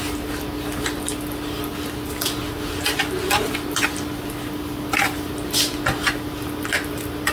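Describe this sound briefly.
Silicone spatula stirring thick strawberry pie filling in an aluminium foil pan: faint, irregular soft clicks and taps, over a steady low hum.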